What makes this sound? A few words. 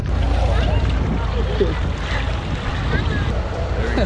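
voice and water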